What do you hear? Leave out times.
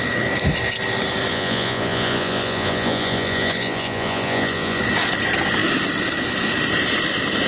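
Skirt steak sizzling over an open charcoal fire in a kettle grill, a steady hiss as the rendering fat drips into the coals and flares.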